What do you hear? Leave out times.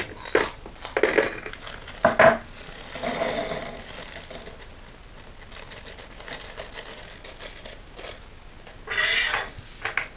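Small metal Meccano parts clinking and rattling as they are handled and set down. Scattered sharp knocks and a few short jangling rattles.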